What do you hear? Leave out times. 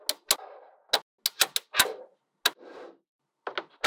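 Small magnetic balls clicking sharply as they snap together, a rapid, irregular series of clicks, some in quick clusters, with short gaps between.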